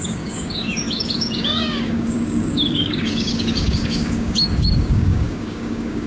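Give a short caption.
Small birds chirping and singing: many short high calls and quick rising and falling notes, scattered and overlapping, over a faint low steady hum.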